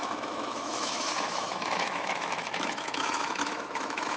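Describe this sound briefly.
Pool balls rolling out of a clear tube down a wooden pegboard slope, knocking against each other and the pile below in a quick run of sharp clacks.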